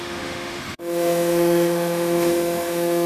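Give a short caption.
Scrap metal baler's hydraulic power unit running with a steady, pitched hum.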